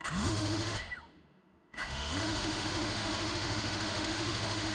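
GEPRC Cinelog 35 cinewhoop's brushless motors and propellers spin up with a rising whine, wind down and stop about a second later, then spin up again about two seconds in and hold a steady idle hum. The quad is armed and idling on the ground.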